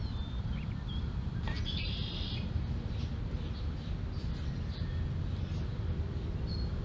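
Small songbirds chirping, with two short high trills, one at the start and one about two seconds in, over a steady low rumble of outdoor background noise.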